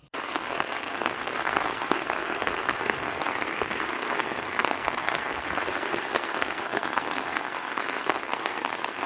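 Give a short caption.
Steady rain falling.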